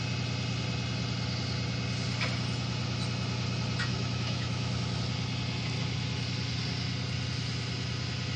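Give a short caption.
Flatbed tow truck's engine idling with a steady low hum.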